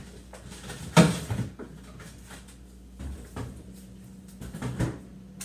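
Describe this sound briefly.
Kitchen handling noises as the milk is put away in the refrigerator and strawberries are fetched.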